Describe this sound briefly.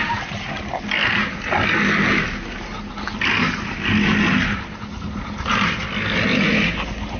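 Shar-pei puppies growling as they play over a toy.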